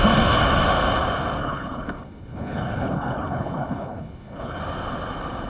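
Slow, deep breathing close to the microphone during a seated yoga forward fold: three long, soft breaths in a row, the first the loudest and fading out over about two seconds.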